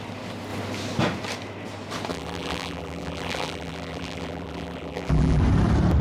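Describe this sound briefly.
Plastic cling film stretched over a tray of marinated chicken, crackling in a handful of sharp snaps while gloved hands smooth it down.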